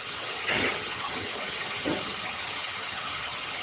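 Vegetables and ground spices sizzling in oil in a kadhai, a steady hiss, with a light tap just under a second in.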